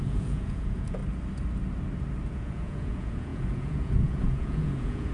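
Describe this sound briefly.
Car driving through town traffic: a steady low rumble of engine and road noise.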